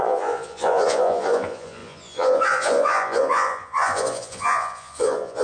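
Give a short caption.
Dogs in shelter kennels barking in quick runs of barks.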